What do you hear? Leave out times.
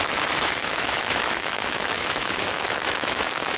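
Heavy rain falling on a tarp overhead, a dense steady patter that eases off gradually as the downpour lightens.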